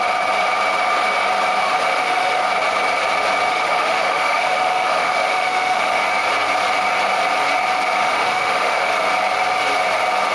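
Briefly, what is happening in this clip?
Small metal-cutting bandsaw running steadily, its motor and moving blade giving a constant hum and whine.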